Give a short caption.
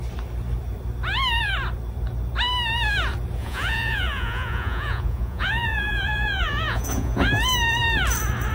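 Ten-day-old black kitten mewing repeatedly.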